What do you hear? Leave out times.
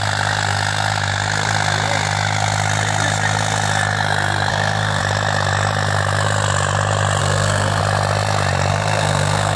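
New Holland 3630 tractor's diesel engine running under load while it pulls a harrow through tilled soil.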